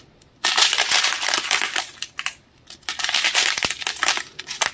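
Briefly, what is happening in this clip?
Thin plastic resealable bags of diamond painting drills, joined in strips, crinkling as they are handled and turned over, in about five bursts with short pauses between.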